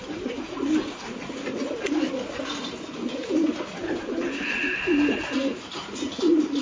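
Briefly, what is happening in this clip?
A flock of domestic pigeons cooing together: many overlapping low, warbling coos, with scattered light clicks.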